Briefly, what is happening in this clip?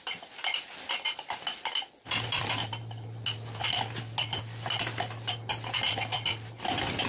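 Plastic sheeting crackling and rustling with many small clicks and knocks as a cylinder is rolled over it to press soft molido candy mixture flat on a wooden table.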